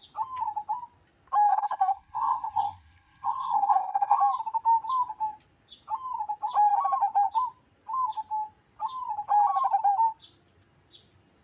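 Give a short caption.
A zebra dove (perkutut) cooing.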